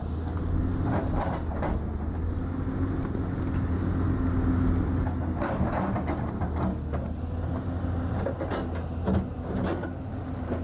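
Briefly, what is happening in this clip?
Caterpillar 320C L excavator's diesel engine running steadily under load with a constant hydraulic whine.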